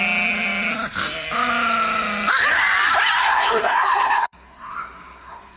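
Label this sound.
dog howling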